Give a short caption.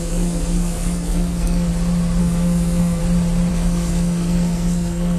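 Crane's engine running steadily.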